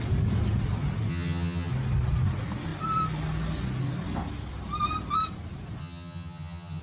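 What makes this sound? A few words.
animal calls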